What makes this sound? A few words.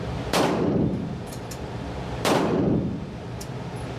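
pistol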